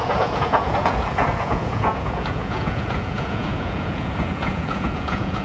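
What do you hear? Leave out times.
Steam locomotive 925 Cheltenham, a Southern Railway Schools class 4-4-0, working a passenger train past at close range, its exhaust and the coaches' wheels clattering loudly. After a sudden change to a distant view.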